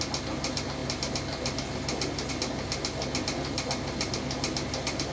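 Steady low electrical hum from running aquarium equipment, with a rapid run of faint ticks, about three to four a second.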